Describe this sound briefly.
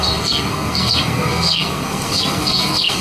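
House sparrows chirping.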